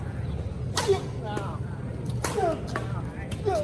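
Badminton rackets striking a shuttlecock in a rally: sharp smacks every second or so, the loudest about a second in, with a low background hum throughout.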